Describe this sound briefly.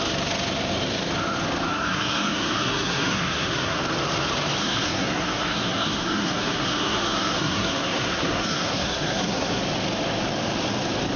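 Engines of a pack of Sodi rental karts racing past, a steady blend of several engine notes rising and falling with the throttle.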